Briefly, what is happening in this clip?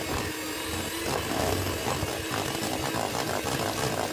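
Electric hand mixer running steadily, its twin beaters whisking butter and icing sugar into buttercream, with a steady whir and many small clicks as the beaters knock the bowl.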